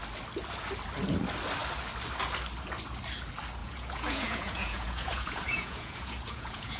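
Water splashing and sloshing as children kick and swim in a shallow inflatable pool.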